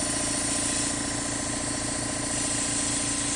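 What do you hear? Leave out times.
Small-cup PointZero gravity-fed airbrush spraying paint, a steady hiss of air over a steady hum.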